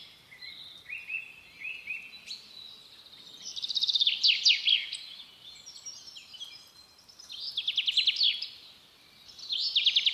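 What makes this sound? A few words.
bird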